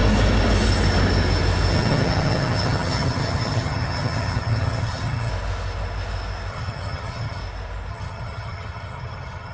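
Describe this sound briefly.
Renfe class 333.3 diesel locomotive running light past on a curve.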